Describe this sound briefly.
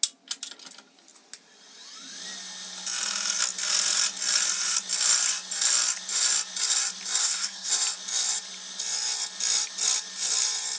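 Wood lathe spinning a log of wet cypress while a turning tool cuts it.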